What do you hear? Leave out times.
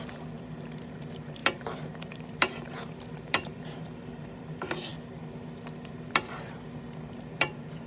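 A hot pot of shrimp and vegetables in coconut cream cooking.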